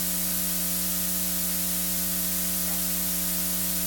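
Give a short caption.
Steady electrical hum from the chamber's sound system, several fixed tones over a faint hiss.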